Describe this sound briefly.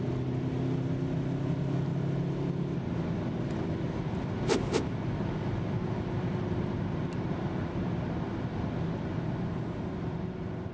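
Hyundai Tucson's 1.7-litre turbodiesel four-cylinder pulling hard from a standstill, heard from inside the cabin.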